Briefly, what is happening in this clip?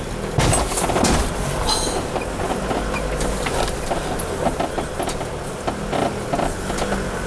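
A four-wheel drive's engine running at low revs as it crawls up a rough, rocky track, with scattered knocks and rattles from the vehicle.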